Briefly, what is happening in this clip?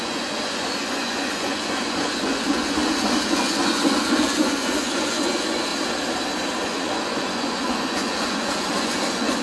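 Loaded freight cars of a CSX train rolling past at speed.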